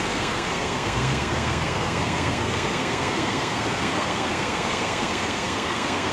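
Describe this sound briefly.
Whitewater rapids of a mountain trout stream rushing steadily.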